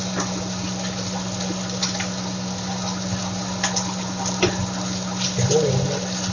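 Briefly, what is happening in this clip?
Ground-beef burger patty frying in a cast iron skillet over a gas flame: a steady sizzling hiss, over a steady low hum, with a few light clicks and ticks.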